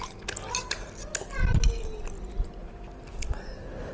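A metal spoon clinking several times against a ceramic bowl as noodles are scooped. Background voices of a child and a man, and a dull thump a little before the middle.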